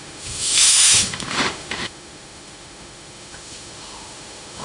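Screw cap twisted open on a plastic bottle of Coca-Cola, releasing the built-up carbonation: one loud, sharp hiss about a second in, followed by a few softer fizzing crackles.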